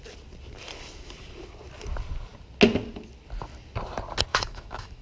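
Handling noise from a chest-mounted camera: clothing and gear rustling against it as the wearer moves, broken by scattered clicks and knocks, the loudest a sharp knock about three seconds in, with a cluster of clicks after four seconds.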